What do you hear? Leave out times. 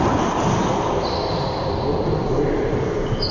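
A racquetball bouncing off the hardwood floor and smacking the court walls, with sneakers squeaking on the floor, echoing in the enclosed court.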